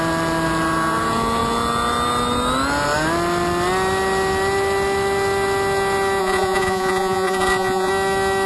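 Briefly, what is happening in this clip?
The FPV flying wing's motor and propeller, heard from the onboard camera, running as a steady droning whine with some wind rush.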